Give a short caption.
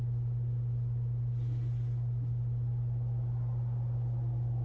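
A steady low hum: one unchanging deep tone.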